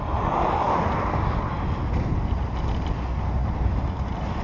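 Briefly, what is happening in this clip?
Wind rushing over a bicycle camera's microphone, mixed with road traffic noise while riding.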